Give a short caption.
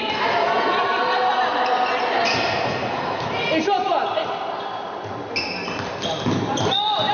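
A handball bouncing and knocking on a wooden sports-hall floor during play, with players and spectators calling out, echoing in a large hall.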